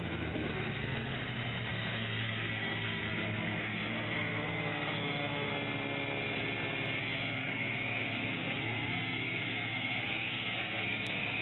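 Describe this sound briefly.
Loud, steady aircraft engine noise: the F-86 Sabre's turbojet whining as it idles on the taxiway, mixed with the drone of a propeller warbird flying past, its pitch falling as it goes by.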